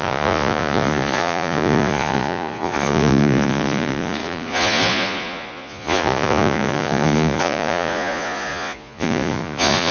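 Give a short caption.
Skateboard rolling back and forth on a mini ramp, the wheels rumbling on the ramp surface, with thuds of the board landing and the trucks grinding on the metal coping. The sound breaks off suddenly a few times.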